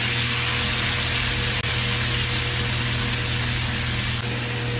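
Pumpkin leaves sizzling in hot oil in a kadai, a steady hiss.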